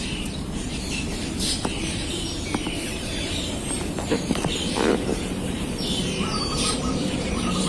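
Birds chirping on and off over steady low outdoor background noise, with a rapid repeated chirp in the last few seconds. A few brief clicks come about halfway through.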